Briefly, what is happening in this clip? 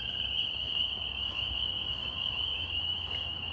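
A dense chorus of northern spring peepers: many high-pitched peeps overlapping into one steady, unbroken ring.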